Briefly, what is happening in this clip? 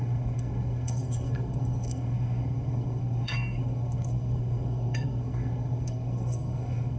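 Knife and fork clinking and scraping against a ceramic bowl as food is cut: a few light clicks.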